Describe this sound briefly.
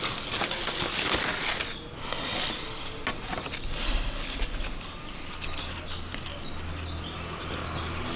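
Outdoor ambience: small birds chirping in many quick, short notes.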